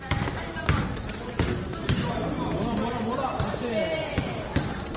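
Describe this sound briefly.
A basketball bouncing on a gym floor in a game, with sharp, irregular thuds from dribbling and passes, under the voices of players and spectators in a large hall.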